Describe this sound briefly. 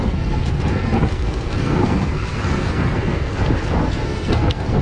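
Wind buffeting the microphone of a camera on a bicycle ridden at race speed, a steady low rumble.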